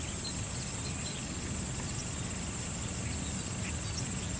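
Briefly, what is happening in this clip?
Steady high-pitched chirring of insects over a low rumble, with a few faint short chirps.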